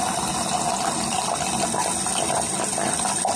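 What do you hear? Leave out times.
Tap water running steadily into a sink.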